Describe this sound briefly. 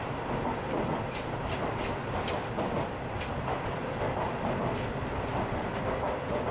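Alpico Kotsu 20100-series electric train running, heard from inside the car: a steady rumble of wheels on rail with frequent sharp clicks from the rail joints.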